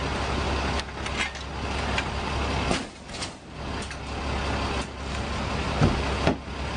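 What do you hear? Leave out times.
A folding aluminium hand truck and plastic tote bins clattering and knocking as they are unloaded and lifted into a cargo van, with many separate knocks over a steady rushing background noise.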